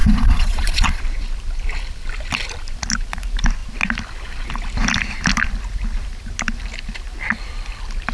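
Sea water sloshing and lapping right at the microphone, held at the surface, with many short sharp splashes and clicks scattered through, over a low rumble.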